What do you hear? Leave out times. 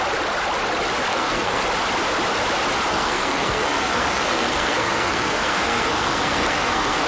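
Loud, steady rush of falling, splashing water, as from a pool's waterfall spillways.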